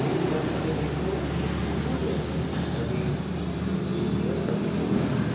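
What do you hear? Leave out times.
Indistinct background voices over a steady low hum.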